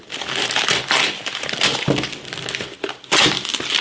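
Tissue paper and a cardboard box rustling and crinkling as a package is unpacked by hand, with the loudest crinkles near the end.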